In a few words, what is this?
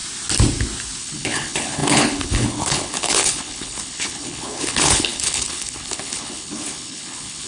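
plastic wrap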